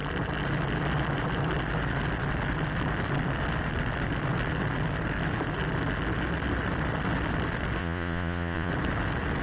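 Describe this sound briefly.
Steady rush of wind and road noise over the microphone of a camera riding on a racing bicycle at speed.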